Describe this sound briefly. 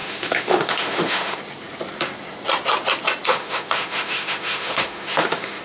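Ink being rubbed along the edges of a paper craft piece: runs of quick, dry scratchy strokes with short pauses between.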